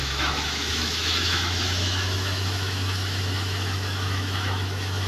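Truck-mounted borewell drilling rig's engine running with a steady low drone, growing a little louder about one and a half seconds in.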